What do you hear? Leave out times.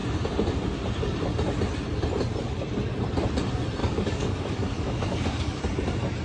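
Motorcycle riding at road speed: a steady engine and road rumble mixed with wind noise on the microphone.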